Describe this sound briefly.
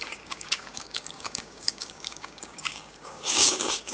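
Close-miked eating of maratang: noodles slurped into the mouth and chewed with many small wet clicks.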